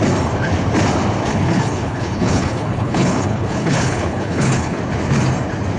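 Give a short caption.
Freight train tank cars rolling across a low trestle bridge: a steady rumble of wheels with rapid clickety-clack over the rail joints.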